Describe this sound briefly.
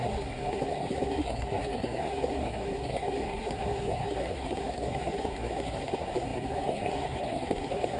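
Small pond waterfall spilling over rocks into a garden pond: a steady, dull rush of falling water.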